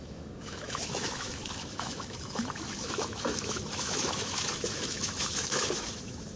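Water splashing and trickling close to the microphone, with many small crackling drips and splashes starting about half a second in. A louder burst of splashing comes near the end.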